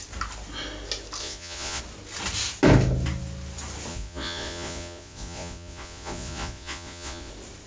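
Hands rustling and scrunching the curly hair of a wig on a mannequin head, working in curl activator, with small scattered clicks. A single sharp knock about two and a half seconds in, the loudest sound, followed by a short low ring.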